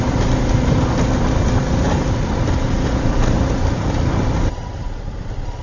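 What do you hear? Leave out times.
Motorcycle engine running steadily on the move, heard from a camera on the bike, with road noise.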